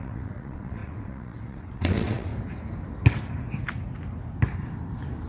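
Footsteps of a person walking, a dull thud about every second, over a low steady rumble.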